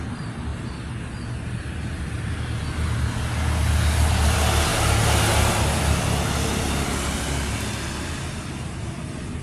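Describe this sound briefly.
Street traffic.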